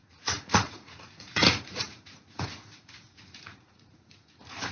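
Scissors snipping open a shipping package: several short, separate cuts with a little rustling, the loudest about one and a half seconds in and a quick cluster just before the end.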